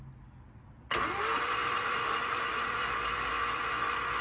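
Starter motor cranking a Nissan Micra K11's four-cylinder CG engine for about three and a half seconds, from about a second in. It starts with a rising whine that settles into a steady spin, then cuts off just before the end. The engine spins freely and never fires after a high-lift cam install; spark has been ruled out, and the owner puts it down to the aggressive cams, perhaps needing the valves adjusted.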